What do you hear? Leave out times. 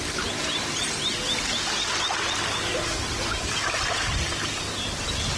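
Harbour shoreline ambience: a steady low engine hum from a distant boat, with soft lapping of water.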